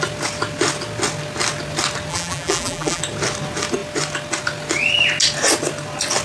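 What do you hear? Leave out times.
A person chewing food, a steady run of soft wet mouth clicks and smacks.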